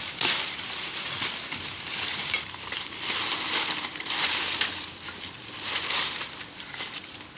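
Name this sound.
strikes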